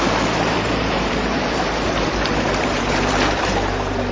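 Ambient soundscape: a steady rushing noise like flowing water, over a low sustained drone whose notes shift slowly.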